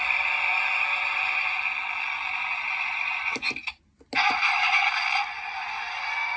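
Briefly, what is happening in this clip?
Toy push-button engine start switches playing recorded car start-up sounds through their tiny built-in speakers, thin and tinny with no bass.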